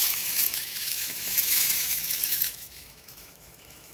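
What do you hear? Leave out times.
Sugar snap pea vines being pulled up and handled.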